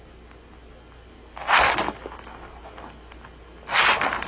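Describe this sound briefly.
Bearded dragon lunging and snapping at a grape on a hard tabletop, its claws scraping the surface.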